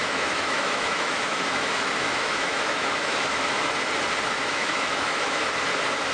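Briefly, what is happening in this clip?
Industrial sewing machine motors running with a steady hum and hiss, a few faint steady whines on top.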